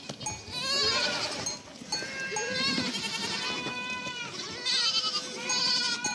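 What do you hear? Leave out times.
A herd of goats, nannies and young kids, bleating over one another as the kids are reunited with their mothers. Many overlapping calls come high and low.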